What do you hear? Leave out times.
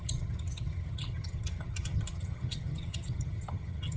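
British shorthair kitten chewing chopped raw meat from a plate: faint, irregular small wet clicks of its teeth and tongue.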